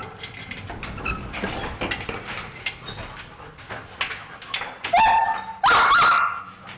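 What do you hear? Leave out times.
German shepherd dogs barking.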